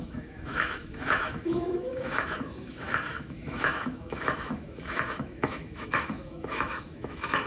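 Kitchen knife slicing bitter melon on a wooden cutting board: a steady series of crisp knocks as the blade goes through the gourd and meets the board, about a dozen cuts at roughly one and a half a second.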